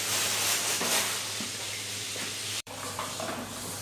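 Food frying in a pan: a steady sizzle that cuts out for an instant about three seconds in, then carries on.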